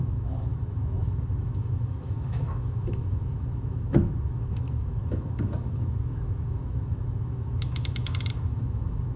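Tools and pipe handled at a PEX-to-copper joint: scattered clicks and knocks, one louder knock about three and a half seconds in. About seven and a half seconds in comes a quick run of ratcheting clicks as a hand PEX clamp tool is squeezed onto the pipe. A steady low hum runs underneath.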